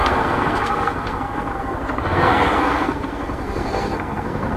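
Honda motorcycle running at low speed on a loose dirt road, engine and tyre noise blended into a steady rush, swelling slightly partway through.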